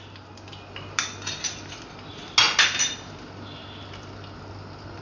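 A spoon clinking against a clay handi several times, with a close cluster of knocks about two and a half seconds in, over a faint steady low hum.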